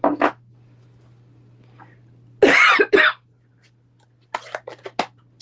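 A woman coughs twice in quick succession. Over the next second or so come a few light clicks and taps.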